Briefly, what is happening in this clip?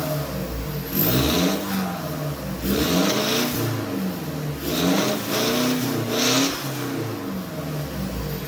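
Mitsubishi Montero Sport's turbodiesel engine revved again and again through an aftermarket turbo-back exhaust.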